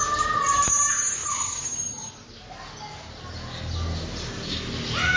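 Kitten mewing: one long, high mew at the start and another beginning near the end, with a sharp click about a second in.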